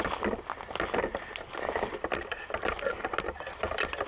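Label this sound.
footsteps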